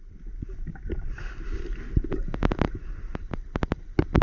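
Underwater sound picked up by a diver's camera: a steady low rumble with a run of sharp clicks and knocks, thickest a couple of seconds in and again near the end.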